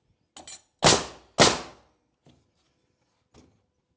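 Pneumatic nail gun firing two nails into a wooden stud wall frame about a second in, the shots a little over half a second apart, with a few lighter knocks and clicks around them.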